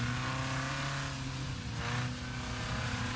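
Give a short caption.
Rock crawler buggy's engine revving under load as it climbs a rock face.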